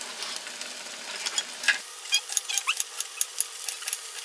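Chicken breast fillets frying in a pan of oil, a steady sizzle with many small crackles and pops, along with a knife cutting mango on a ceramic plate.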